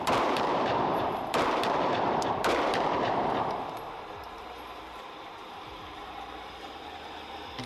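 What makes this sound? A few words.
pistol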